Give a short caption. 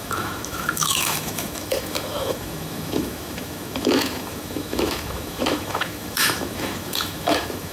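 A person chewing and biting grilled pork sekuwa and rice, with many small irregular crunches and wet mouth clicks.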